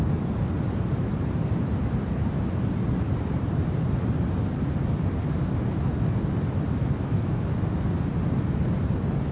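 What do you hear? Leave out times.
Steady pink noise: an even, unbroken rushing hiss, heaviest in the deep end and thinning toward the treble, played as a sleep sound for babies.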